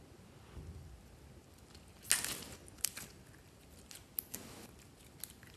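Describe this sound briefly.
Glossy slime being stretched and squeezed by hand, giving faint sticky crackles and a few sharp pops.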